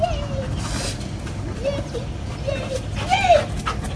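A dog whining softly: about four short, high whines, each rising and falling in pitch.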